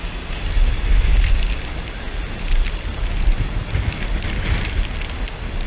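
Wind buffeting the camera microphone with a low rumble, with scattered light ticks and taps and a couple of faint high chirps.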